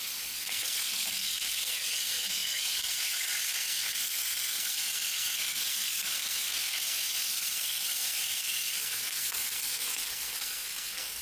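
Pieces of hilsa fish frying in hot oil, a steady sizzling hiss, with a couple of faint clicks near the end.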